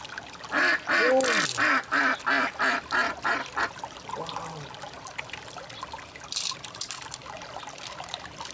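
A duck quacking: a fast run of about ten quacks over some three seconds near the start, over a low trickle of water.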